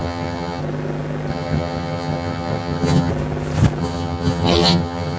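Steady low electrical hum with no speech. From about three seconds in come a few soft knocks, and near the end a short rustling burst, typical of handling noise on the recording.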